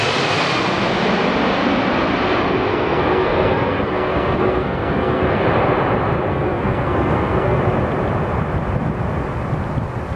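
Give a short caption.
Boeing 747-400 freighter's four turbofan engines passing low overhead on landing approach.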